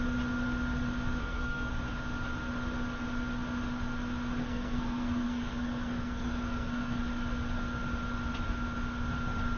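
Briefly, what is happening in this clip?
Seibu 301-series electric train heard from inside a motor car while running at speed: a steady whine from the traction motors and gears over the low rumble of the wheels on the rails.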